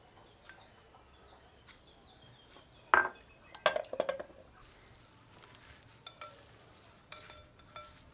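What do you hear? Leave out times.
Clinking and tapping against a glass salad bowl as it is worked with kitchen utensils.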